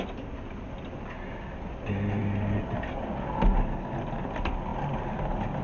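Model railway freight train running on the track, its wheels and motor clattering and whirring, growing louder about two seconds in as it comes into view, with a brief steady hum then and a single louder knock a moment later.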